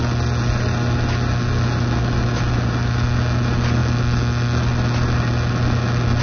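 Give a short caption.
Tesla candle running, its plasma flame giving a steady electrical hum with a hiss over it.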